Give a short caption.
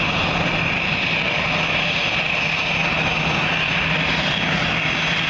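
Airbus A320's twin turbofan engines running at taxi power: a steady high whine over a low hum.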